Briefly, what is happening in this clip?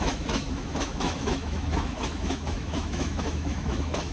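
Passenger train running along the track, heard from an open carriage window: a steady low rumble with an uneven run of sharp wheel clicks over the rails.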